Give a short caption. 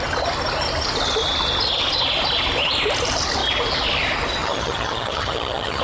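A babbling brook runs steadily.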